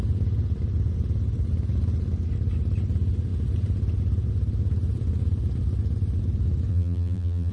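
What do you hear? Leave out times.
ATV engines running at idle, a steady low rumble with no revving.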